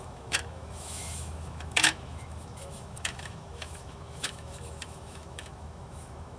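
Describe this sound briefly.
Small aluminium folding table being unfolded and set up: a handful of light clicks and clatters as its parts snap into place.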